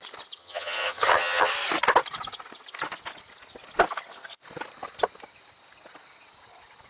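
A log section and a wooden plank being handled and set down: rough scraping with several sharp wood-on-wood knocks, then a few single knocks.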